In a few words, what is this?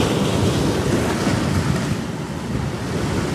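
ocean waves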